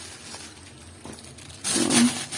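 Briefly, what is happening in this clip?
Plastic bags of fish rustling and crinkling as they are pushed into a refrigerator compartment.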